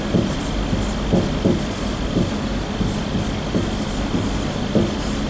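Whiteboard marker writing on a whiteboard: a faint run of short, scratchy strokes with light taps of the tip against the board.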